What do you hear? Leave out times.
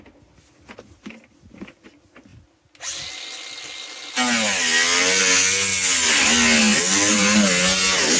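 Cordless drill cutting into a plastic cat-litter bucket in three long runs, the motor's pitch wavering up and down as it loads up, with light clicks of the bucket being handled just before.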